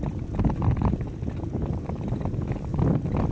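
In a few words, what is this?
wind noise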